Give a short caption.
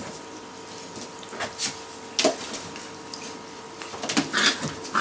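Chocolate Labrador puppies and their mother playing, giving short dog vocalisations.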